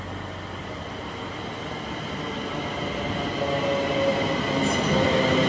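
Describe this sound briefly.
London Northwestern Railway Class 350 Desiro electric multiple unit approaching and running past along the platform, its steady electric whine and wheel rumble on the rails growing steadily louder and loudest as the train draws alongside.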